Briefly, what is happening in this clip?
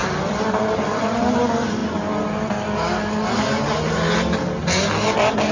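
A pack of stock cars racing, with several engines revving at once. Their pitches keep rising and falling, overlapping, as the cars accelerate and back off around the track.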